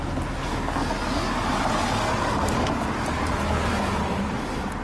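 A car driving past on the street: engine and tyre noise swells to a peak a couple of seconds in, then fades.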